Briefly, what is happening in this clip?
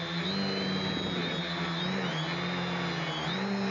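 Quadcopter's four electric motors and balanced APC 11x4.7 propellers droning and whining close to the onboard microphone, the pitch wavering up and down as the throttle changes.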